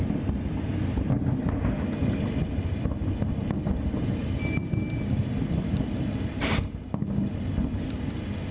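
Aerial fireworks shells bursting in quick succession, making a dense, continuous low rumble of booms, with one sharp crack about six and a half seconds in.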